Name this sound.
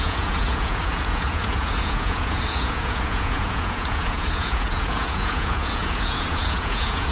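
ambient soundscape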